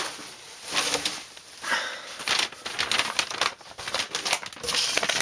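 Paper being handled and lifted out of a cardboard box, with hands rummaging among the contents: irregular rustling and crinkling with small knocks against the cardboard.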